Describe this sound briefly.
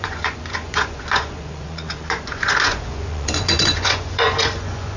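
Light, scattered clicks and taps from a small hinged metal tin being handled and pried at while a folded paper instruction sheet is worked out of its lid, with brief paper rustling.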